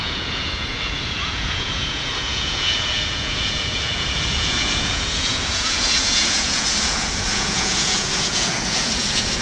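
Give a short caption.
Boeing 777-200ER on landing approach passing low overhead, its twin turbofan engines giving a steady low rumble with a high whine that dips in pitch and rises again.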